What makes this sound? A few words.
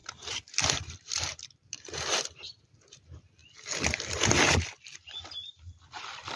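water splashing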